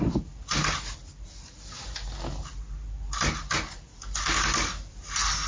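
A sheer tulle curtain being taken down from its rail: sharp plastic clicks, one about half a second in and a quick pair past the middle, then soft rustling of the fabric as it drops.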